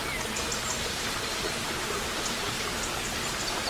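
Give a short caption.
Small forest brook running over rocks: a steady babble and trickle of water. Faint short bird chirps come through now and then over the water.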